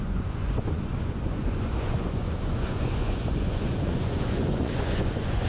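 Strong wind buffeting the microphone over the steady wash of ocean surf, with the hiss swelling briefly about four and a half seconds in.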